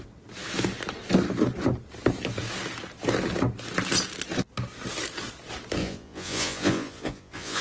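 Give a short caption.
Slime being pressed and squeezed by hand, giving dense crackling and popping as air pockets burst and the slime squelches.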